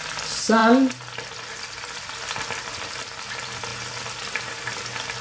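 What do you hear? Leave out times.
Vegetables sizzling steadily in a hot pot on an induction hob, a continuous hiss with light crackling.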